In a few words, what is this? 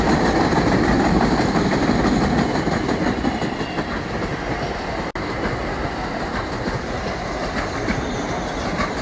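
subway train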